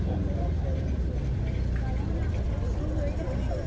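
Indistinct voices over a steady, loud low rumble.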